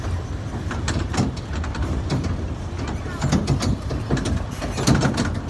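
Small tourist road train on the move: a steady low rumble with bursts of rattling and knocking from its body, strongest about three and a half and four and a half seconds in.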